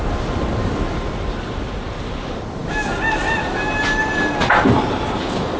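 A rooster crowing about halfway through, over a steady low background hiss, followed by two short, loud sounds near the end.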